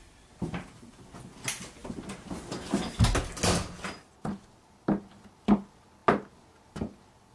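A key rattling and clicking in a door lock and the door being opened, then about seven evenly spaced footsteps on a hard floor, one every half second or so. A short rush of noise comes near the end.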